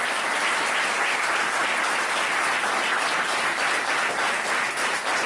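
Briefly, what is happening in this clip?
Applause: a group of people clapping, a dense, even patter of many hands kept up steadily.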